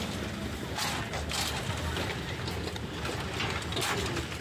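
Level crossing barrier arm rising, with a low steady background and several sharp clicks and knocks, the loudest near the start, about half a second in and around three and a half seconds in.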